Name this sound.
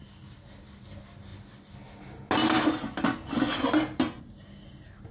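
cookware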